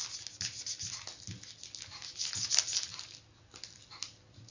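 A pen scratching in short, irregular strokes as it writes on a diamond-painting kit's plastic pouch, with light crinkling of the plastic.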